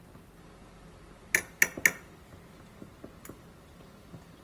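A metal spoon clinking against a ceramic ramekin of green chutney: three sharp, ringing clinks in quick succession about one and a half seconds in, then a couple of fainter taps.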